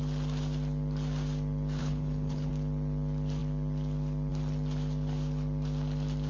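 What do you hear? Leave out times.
A steady electrical hum made of several low tones, with faint, irregular crinkling of a plastic bag being handled as slime is pulled out of it.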